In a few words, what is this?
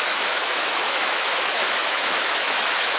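running water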